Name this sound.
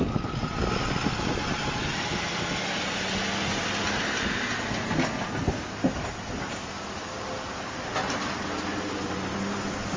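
freight train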